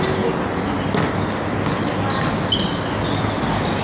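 A basketball bouncing on a hard court: one sharp thud about a second in and a lighter one later, over a background of distant voices.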